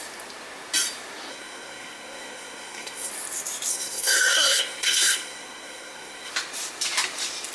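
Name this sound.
kitchen knife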